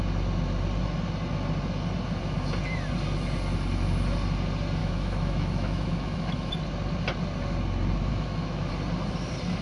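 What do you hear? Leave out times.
A heavy machine's diesel engine running steadily.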